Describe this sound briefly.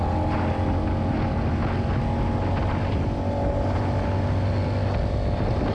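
Cruiser motorcycle engine running under way, with wind buffeting the microphone.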